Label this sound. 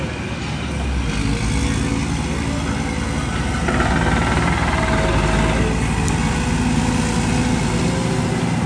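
excavator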